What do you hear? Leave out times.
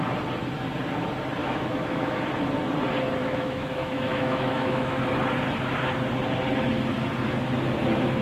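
Eurocopter AS365 N3 Dauphin helicopter in flight: a steady drone and whine from its twin turbines, main rotor and Fenestron tail rotor, growing gradually louder as it approaches.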